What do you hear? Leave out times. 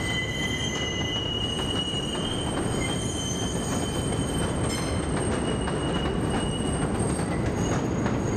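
New York City subway trains running on curved elevated flyover track.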